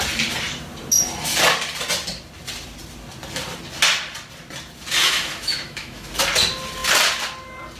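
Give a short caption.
The freezer compartment of a small two-door fridge is opened and searched. Items are knocked and shuffled about inside in a string of separate knocks and rustles.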